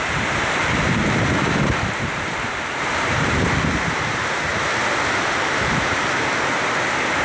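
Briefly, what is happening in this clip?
Heavy rain pouring down steadily in a thunderstorm.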